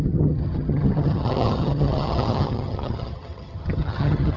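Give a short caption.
Wind buffeting the microphone while sliding fast down a groomed ski slope.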